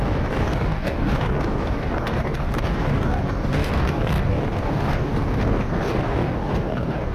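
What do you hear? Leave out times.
Heavy wind rush and buffeting on the microphone of a motorcycle riding at about 90 to 100 km/h, with brief gusts flaring now and then; the engine is buried under the wind.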